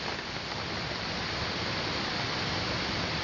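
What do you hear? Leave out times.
Steady rain falling in rainforest: an even hiss with a few faint sharper drop taps.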